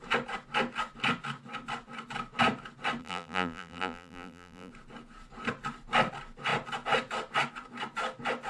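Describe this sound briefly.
Wooden scratch stylus scraping the black coating off a scratch-art card in rapid short back-and-forth strokes.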